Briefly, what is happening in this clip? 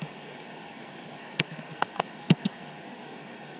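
Computer keyboard typing: sharp, irregular keystrokes in quick bursts with short pauses between, over a faint steady hiss.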